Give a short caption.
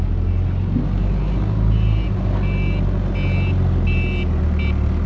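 Diesel engine of a Dieci telehandler running close by.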